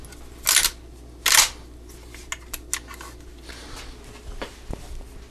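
A Marlin 336 lever-action rifle being lifted and set aside by hand. Two sharp knocks about a second apart near the start, the second the louder, then light clicks and taps of handling.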